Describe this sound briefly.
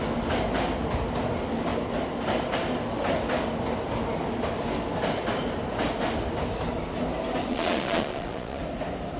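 R46 subway train pulling out of the station past the platform: a steady rumble with wheels clicking over the rail joints.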